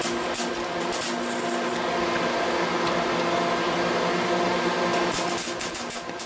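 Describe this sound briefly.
MIG welder tack-welding a steel patch panel into a car's rust-repaired lower A pillar.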